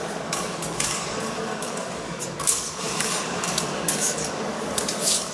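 Steel training sabres clashing in a historical fencing bout: a run of sharp metallic clinks and clacks at irregular intervals, several close together around the middle and again near the end.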